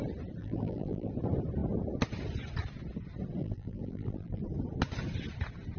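Daytime fireworks: aerial shells bursting overhead, with three sharp bangs about two and a half seconds apart over a continuous low rumbling of many other bursts.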